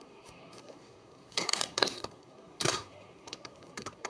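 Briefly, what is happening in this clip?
Adjustable grips clamping and wrenching small components off a power supply's circuit board.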